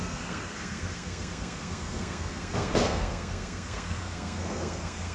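Conveyor-belt lift of a summer tubing run, running with a steady low hum and echoing in a corrugated metal tunnel. About two and a half seconds in there is a brief, louder burst of noise.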